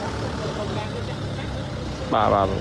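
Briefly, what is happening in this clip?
Street ambience: motor vehicles running and passing, with a steady low engine hum and people talking in the background.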